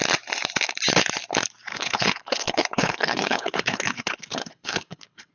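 Foil wrapper of a Panini Unparalleled football card pack crinkling as it is torn open, a dense crackle for about five seconds that thins to a few scattered crinkles near the end.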